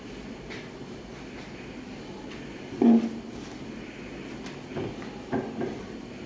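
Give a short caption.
Stiff, rigidized ceramic fiber blanket sheets being pushed and fitted inside a sheet-steel forge box: irregular knocks and scuffs of handling against the metal.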